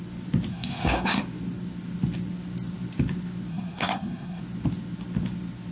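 Keys of a Casio fx-991ES PLUS C scientific calculator being pressed: faint, irregular clicks while a calculation is keyed in.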